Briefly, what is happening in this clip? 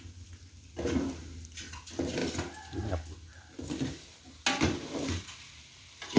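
Metal ladle stirring and scraping chopped eel being stir-fried in an aluminium pot, with a light sizzle and sharp clanks of metal on the pot at irregular intervals.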